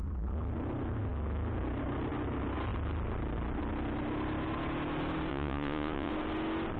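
Yamaha R15 V3's single-cylinder engine pulling on the move: its pitch rises steadily as it accelerates, then drops suddenly near the end at a gear change. A steady rush of wind and road noise sits under it.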